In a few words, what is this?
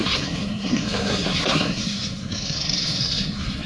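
animal call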